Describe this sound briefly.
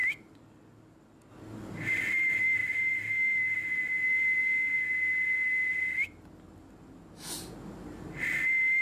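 A person whistling: a quick run of short high pips.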